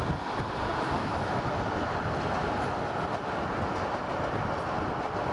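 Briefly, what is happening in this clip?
Passenger train running at speed, heard through an open carriage window: a steady rumble of wheels on rail mixed with rushing air.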